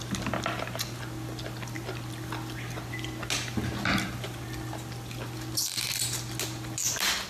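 Cooked lobster shell cracking and snapping as it is pulled apart by hand, with eating sounds; a quick run of sharp cracks near the end.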